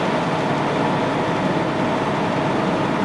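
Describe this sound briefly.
The ferry's engine running steadily under way: a constant hum with steady tones.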